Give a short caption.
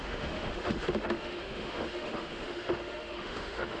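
Mountain bike descending a rough, loose volcanic trail: the tyres rolling and skidding over gravel and rock, with a steady rush of noise and many small knocks and rattles from the bike throughout.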